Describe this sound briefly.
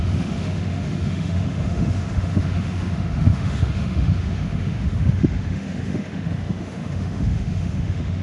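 Kubota combine harvester's diesel engine running steadily while it harvests rice: a continuous low engine hum.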